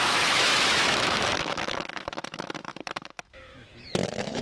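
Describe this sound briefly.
Tens of thousands of firecrackers packed into an iron trunk going off at once: a loud, dense, continuous crackle of rapid bangs. It breaks off and restarts abruptly several times.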